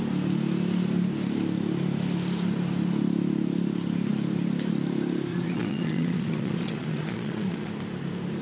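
An engine running with a steady low hum, swelling slightly and then easing off near the end.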